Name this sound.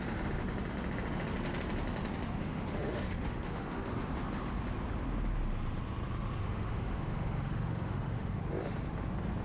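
traffic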